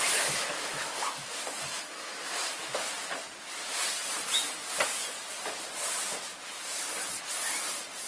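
Irregular rubbing and rustling noise that comes and goes in small scrapes and swishes.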